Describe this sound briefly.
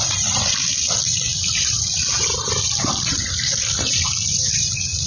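Water pouring in a stream from a plastic watering can's spout and splashing onto mulched soil, a steady hiss throughout.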